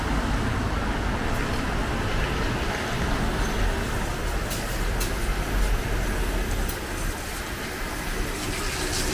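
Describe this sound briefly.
Road traffic on a town street.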